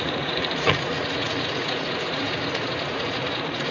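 Gas stove burner running under an empty iron kadhai as it heats, a steady hiss with a faint hum. One light click about half a second in.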